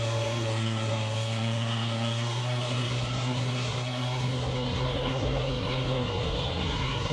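Mercury ProMax 225 V6 two-stroke outboard running hard under acceleration, its pitch climbing gently in the second half. Water spray from the lower unit rushes underneath.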